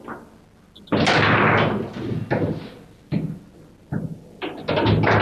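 Table football being played: sharp clacks of the ball struck by the plastic players and rods knocking against the table, with a loud bang about a second in and a quick run of knocks near the end.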